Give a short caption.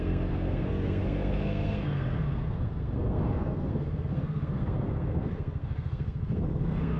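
KTM motorcycle engine pulling under throttle, its pitch climbing.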